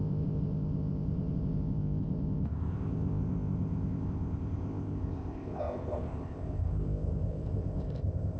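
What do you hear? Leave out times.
Heavy truck's Cat diesel engine running at low speed, heard from inside the cab as the truck creeps along. Its note changes a few times.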